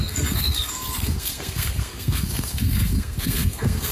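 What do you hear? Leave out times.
Outdoor ambience.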